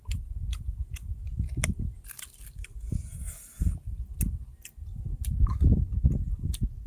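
A person chewing food close to the microphone, with irregular crunching clicks and soft low thumps, and a brief hiss about two seconds in.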